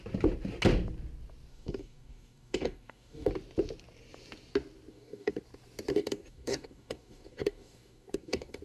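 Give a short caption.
Irregular clicks and knocks of a hollow plastic sensor box being handled while small machine screws and nuts are tightened inside it.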